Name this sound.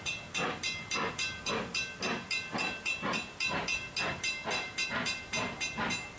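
steam locomotive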